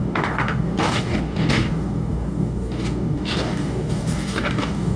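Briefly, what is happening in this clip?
Light handling noises over a steady low hum.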